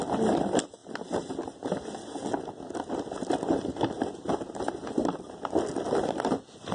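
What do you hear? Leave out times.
Indistinct, muffled voice with scattered clicks and rustling close to the microphone.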